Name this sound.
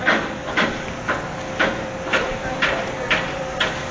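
knocking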